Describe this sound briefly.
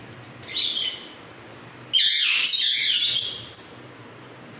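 Alexandrine parakeet screeching: three loud, harsh calls.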